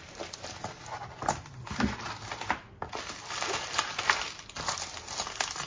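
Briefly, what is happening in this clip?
Plastic crinkling and rustling as a rolled diamond painting canvas under its clear plastic cover film is unrolled and pressed flat by hand, in irregular crackles.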